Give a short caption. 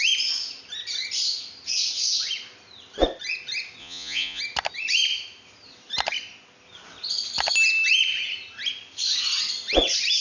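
A group of cockatiels chirping and calling, many short overlapping chirps with hardly a pause.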